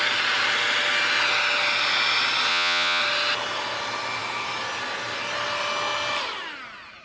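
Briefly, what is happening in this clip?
Hot-air styler with a curling barrel, a Dyson Airwrap dupe, switched on and blowing.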